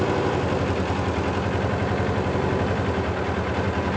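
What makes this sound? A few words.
UTV engine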